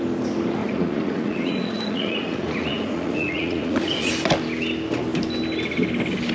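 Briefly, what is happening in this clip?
Small birds chirping again and again over a low, steady hum.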